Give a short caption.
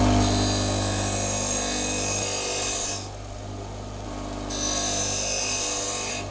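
Hand sanding of a rusty metal slicer part with sandpaper on a block, in quick back-and-forth strokes.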